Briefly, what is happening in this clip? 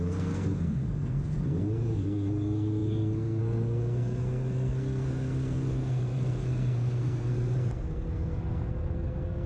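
Onboard sound of a Honda CBR1000RR-R's inline-four engine under acceleration, over steady wind rush.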